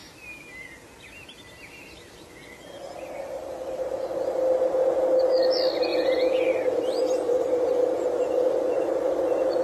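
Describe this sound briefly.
Small birds chirping and singing in short scattered phrases.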